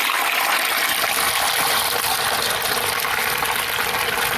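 Dirty recovery water gushing out of a Powr-Flite Black Max carpet extractor's drain hose into a plastic tote of foamy water, a steady splashing pour as the recovery tank is emptied after cleaning carpets.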